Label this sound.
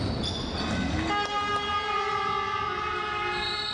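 buzzer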